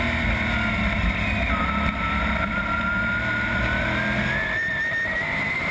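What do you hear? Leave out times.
A 410 sprint car's 410-cubic-inch V8, heard from onboard the car.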